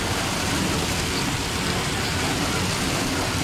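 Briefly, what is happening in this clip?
Craftsman 2450 PSI pressure washer running steadily, its water spray hissing against the side panels of a box truck while the panels are rinsed down.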